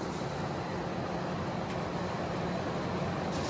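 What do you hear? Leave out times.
Steady mechanical hum of running workshop machinery, a low drone under an even wash of noise, with a few faint light clicks.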